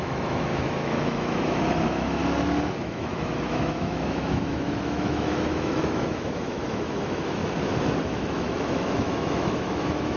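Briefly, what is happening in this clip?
Yamaha MT-07's 689 cc parallel-twin engine running under load as the bike rides a twisting road, its revs climbing and dropping again and again through the bends. Wind rushes over the microphone throughout.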